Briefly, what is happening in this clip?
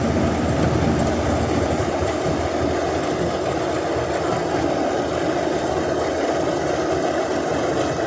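Combine harvester running, its engine and machinery making a loud, steady drone.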